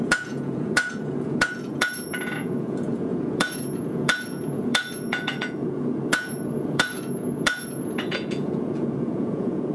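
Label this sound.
hammer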